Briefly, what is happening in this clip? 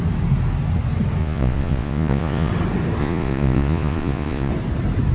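Heavy diesel truck engine running with a steady low rumble.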